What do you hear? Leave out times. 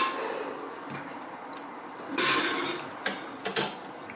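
A desk fan's wire grille being closed up, its plastic rim clips snapping shut one after another and the metal mesh clinking and rattling. There is a string of sharp clicks.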